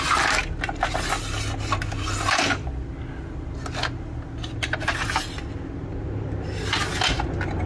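Plastic drawers of a small-parts organizer being slid and knocked, with small metal parts rattling inside them: a string of light clicks and clatters, loudest about two and a half seconds in and twice in quick succession near the end.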